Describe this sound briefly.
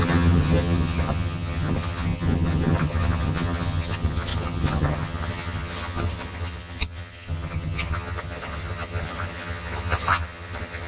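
Mountain bike (a Giant Reign 29 enduro bike) being ridden on dirt singletrack: a steady low rumble of wind and tyre noise, with rattles and sharp clicks from the tyres on rock and the bike's chain and frame.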